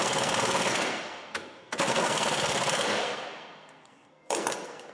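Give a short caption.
Pneumatic impact wrench going in repeated bursts on the van's front hub and brake assembly during reassembly.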